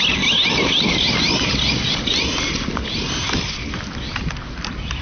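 Kraton 6S RC car's motor whining in quick rising bursts as the throttle is pulsed. The whine grows fainter after about two seconds, and a few sharp clicks follow.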